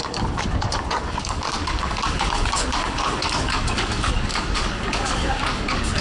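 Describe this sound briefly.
Hooves of a pair of carriage horses clip-clopping at a walk on the pavement, a steady run of sharp hoofbeats.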